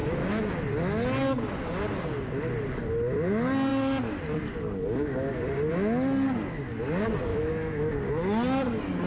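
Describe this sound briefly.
Ski-Doo Summit Gen 5 Turbo R snowmobile's turbocharged 850 two-stroke engine revving up and down again and again under throttle.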